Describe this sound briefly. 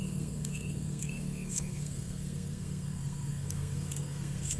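Scattered sharp clicks of a small blade working the bark of a tamarind bonsai trunk.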